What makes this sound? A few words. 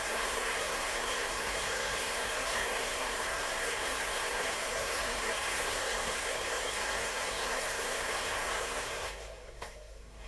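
hair dryer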